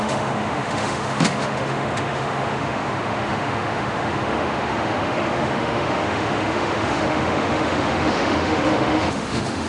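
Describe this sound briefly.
A steady engine hum under a wash of noise.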